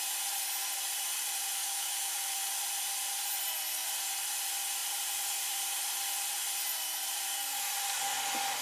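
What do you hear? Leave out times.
A few light knocks as the board is set on the crosscut sled.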